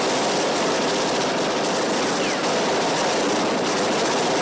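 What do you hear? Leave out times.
Film-soundtrack gunfire.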